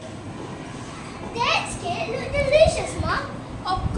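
Children's high-pitched voices in a classroom, beginning about one and a half seconds in over a steady background hum of room noise.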